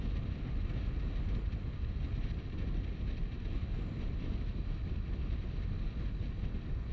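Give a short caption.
Motorcycle riding steadily at road speed, its engine running under a constant rush of wind on the rider's camera.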